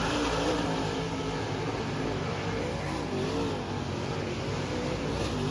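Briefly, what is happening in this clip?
Dirt-track race car engines running and revving as cars circle the oval, the sound swelling and fading as they pass the grandstand.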